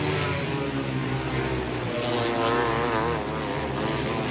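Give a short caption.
Winged micro sprint race cars running hard around a dirt oval, their engines revving up and easing off through the turns.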